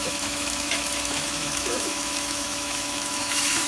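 Induction cooktop humming steadily under a pan of stir-fried noodles and seafood, with a faint frying hiss from the pan that grows brighter about three and a half seconds in.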